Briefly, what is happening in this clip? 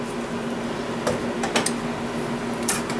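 Blue painter's tape being pulled off the roll and torn into strips: a scattering of short rips and crackles, about eight in all, over a steady low hum.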